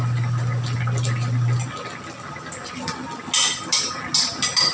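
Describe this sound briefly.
Spoon and dishes clinking and clattering.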